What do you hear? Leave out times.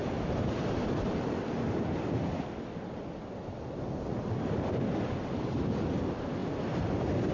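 Sea waves breaking on the shore.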